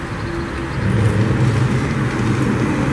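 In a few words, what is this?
road traffic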